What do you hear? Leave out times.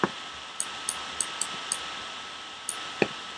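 Computer mouse and keyboard clicks, about fifteen irregular taps with two louder knocks, over a faint steady hiss and a thin high tone.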